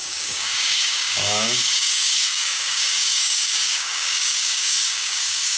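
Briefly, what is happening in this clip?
Iwata Eclipse BCS airbrush spraying paint: a steady hiss of compressed air with small rises and dips as the trigger is worked.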